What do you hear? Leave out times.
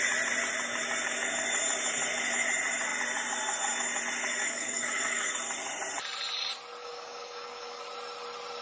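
Bench bandsaw running with a metal-cutting blade, grinding through small pieces of stainless steel plate.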